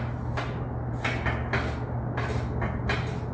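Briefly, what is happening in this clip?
Scattered light metal clicks and taps from a Race Face bottom bracket being handled and threaded by hand into a bicycle frame's bottom bracket shell.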